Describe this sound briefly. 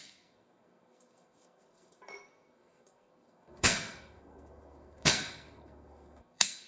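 Blacksmith's hammer striking a chisel held on a forged steel leaf on the anvil, cutting the leaf's veins.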